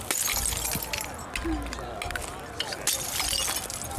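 Glass breaking and crunching, with shards clinking: a run of sharp cracks, the loudest about a third of a second in and again about three seconds in.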